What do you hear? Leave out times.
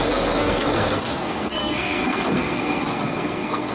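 Ex-London Underground Standard stock electric train standing at a station platform.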